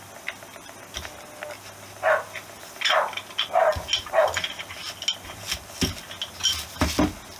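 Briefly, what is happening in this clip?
Brake shoes and return springs being prised off a Honda XL250S front drum-brake backing plate: a run of metal clicks, clinks and short scrapes.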